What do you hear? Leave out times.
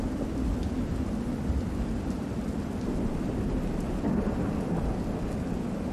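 Stormy ambience: steady rain over a low, continuous rumble of thunder.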